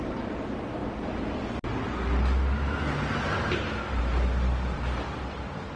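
Steady street traffic noise, cut off by a brief dropout about one and a half seconds in, after which a heavy low rumble of camera handling and footsteps runs while the camera is carried up a stairwell.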